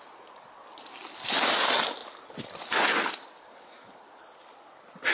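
A folded pop-up throw tent tossed into the air: two short rustling whooshes of its fabric and spring hoops, the first and louder about one and a half seconds in, the second about a second later. The tent does not spring fully open.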